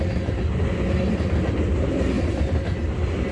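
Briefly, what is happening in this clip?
Railroad tank cars of a freight oil train rolling past close by: a steady rumble of steel wheels on rail with a rhythmic clatter as the trucks pass over the track.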